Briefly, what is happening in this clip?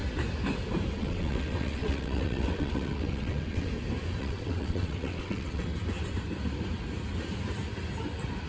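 Union Pacific diesel locomotive passing under power.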